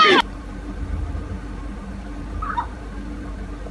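A loud, high-pitched cry with a rising-then-falling pitch, cut off abruptly about half a second in, then only a faint low hum.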